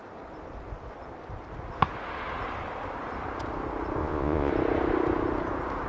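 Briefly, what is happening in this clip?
Boeing 777-300 airliner's twin jet engines on landing approach.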